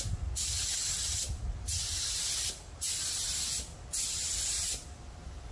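Gravity-feed air spray gun hissing in five passes of about a second each, laying a wet coat of urethane automotive paint. The spraying stops about four and a half seconds in.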